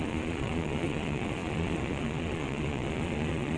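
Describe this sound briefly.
River water pouring over a low dam's spillway, a steady rush without a break.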